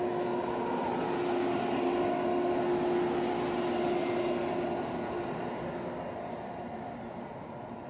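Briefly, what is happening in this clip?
SEPTA Regional Rail push-pull train rolling into the station and along the platform.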